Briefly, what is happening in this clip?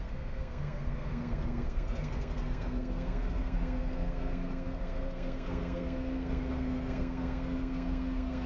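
Mitsubishi Fuso diesel truck engine pulling steadily under load as the truck climbs a steep ramp, heard from inside the cab with a deep rumble.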